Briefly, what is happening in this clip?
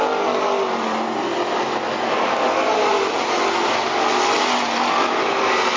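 Several outlaw street stock dirt-track race cars running laps at full race pace, their engines layered over one another. The engine noise swells each time cars pass close by.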